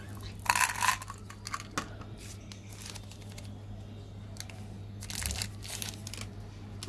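Crinkling of a chocolate wafer bar's foil wrapper as it is picked up and turned in the hands, in short bursts, the loudest about half a second in. A steady low hum runs underneath.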